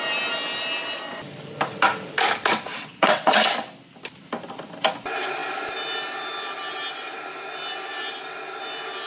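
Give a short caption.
King Industrial 12-inch radial arm saw cutting across a hardwood board, taking out the waste of half-lap joints in repeated passes of the blade.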